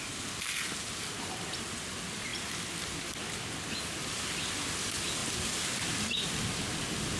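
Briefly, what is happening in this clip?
Coconut being husked on a sharpened stake: a dozen or so scattered sharp cracks and knocks as the nut is driven onto the point and the fibrous husk pried off. Birds chirp now and then over a steady outdoor hiss.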